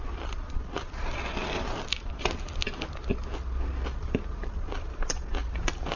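Close-miked crunching of refrozen shaved ice being chewed: a steady run of sharp, irregular crackles and clicks. A metal spoon scrapes through the icy heap in the bowl.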